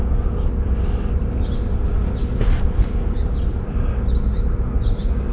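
Steady outdoor background: a low rumble with a faint steady hum running under it, and a few faint short high chirps.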